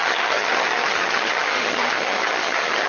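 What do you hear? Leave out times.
Theatre audience applauding at a steady level, in reaction to a stand-up comedian's punchline.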